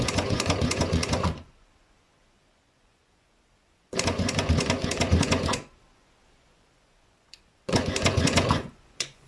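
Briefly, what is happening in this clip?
Industrial embroidery sewing machine stitching in bursts of rapid, even ticking.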